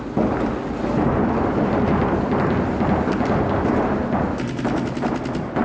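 Paintball markers firing rapidly in continuous overlapping volleys. Near the end, a fast, even string of shots lasts about a second.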